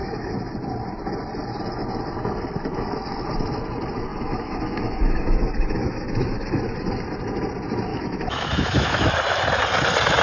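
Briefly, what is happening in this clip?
Radio-controlled off-road truck driving on dirt: motor running and tyres churning.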